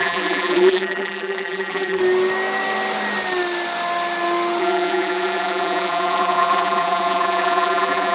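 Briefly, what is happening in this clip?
Upright vacuum cleaner running over carpet strewn with lint clumps and small debris: a steady motor whine over a hiss of rushing air, its pitch shifting slightly now and then as the head moves.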